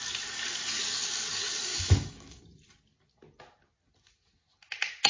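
Bathroom sink tap running for about two and a half seconds, with a loud thump near the end of the flow. A few short clicks and clatters follow near the end.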